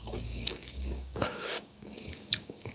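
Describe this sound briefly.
Close-miked wet chewing of a handful of sag bhat (rice mixed with cooked greens), with irregular lip-smacks and mouth clicks.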